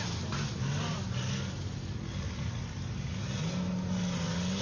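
Off-road 4x4's engine revving up and down, its pitch rising and falling several times, then holding steadier for about a second before climbing again near the end.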